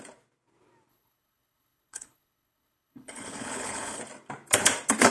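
Domestic sewing machine running steadily for about a second, stitching a doll T-shirt sleeve, followed by several sharp, loud clacks near the end.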